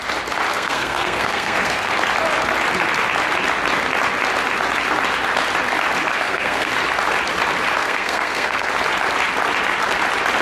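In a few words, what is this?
audience applause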